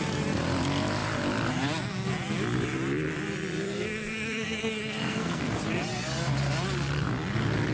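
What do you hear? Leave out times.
Motocross bikes racing on a dirt track, their engines revving up and down as the riders work the throttle over the jumps and corners, the pitch rising and falling again and again.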